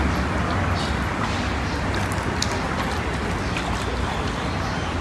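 Shallow stream water running steadily over stones, with a low hum underneath and faint light splashes as a little egret thrashes a large loach in the water.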